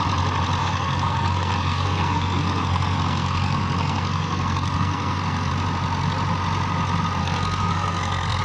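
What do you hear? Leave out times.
Farm tractor's diesel engine running steadily under load while pulling a rotary tiller through dry stubble.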